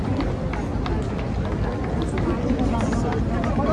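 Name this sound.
footsteps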